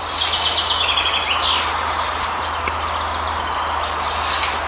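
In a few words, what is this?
bird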